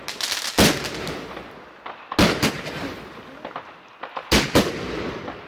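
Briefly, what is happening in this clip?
Aerial fireworks bursting overhead.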